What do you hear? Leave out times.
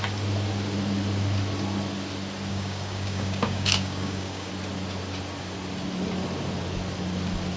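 A few small clicks and taps of a screwdriver and stiff solid-core electrical wire being worked into the terminals of a plug end.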